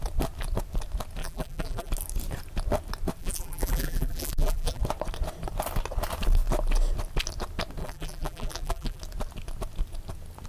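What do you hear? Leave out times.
Close-miked chewing of a thick sandwich cookie with a soft filling: steady munching with crunches and many small, irregular mouth clicks.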